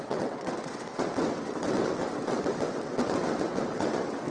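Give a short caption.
Fireworks going off continuously, with many bangs and crackles in quick succession from aerial shells and rockets bursting.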